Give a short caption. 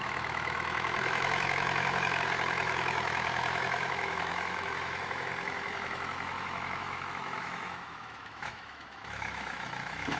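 Farm tractor's diesel engine running steadily under load while it pulls a disc harrow through freshly dug soil.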